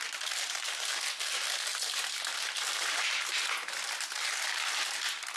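Plastic snack wrappers crinkling and crackling steadily as packaged cakes are handled and set out into bowls.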